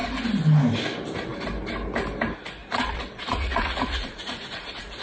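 Plastic knife scraping the outside of a raw carrot: a run of short, irregular scratchy strokes. A brief low voice-like sound dips in pitch about half a second in.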